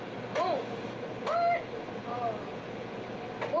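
Three short vocal sounds from a child, each of the first two starting with a sharp click like a 'p', over a steady humming fan with a low tone.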